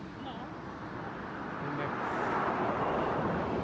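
Twin-turboprop airliner on its takeoff roll, engines and propellers at full power; the rushing noise swells and grows much louder from about halfway through.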